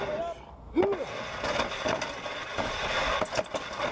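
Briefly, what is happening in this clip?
Steel push-sled (prowler) skids scraping and grinding continuously over asphalt as the sled is driven along.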